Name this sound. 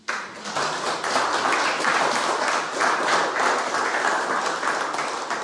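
applause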